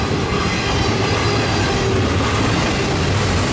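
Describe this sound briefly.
Double-stack intermodal freight cars rolling past at speed: a steady rumble of steel wheels on the rails with clickety-clack over the rail joints.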